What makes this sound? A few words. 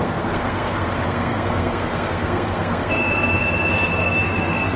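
room ambience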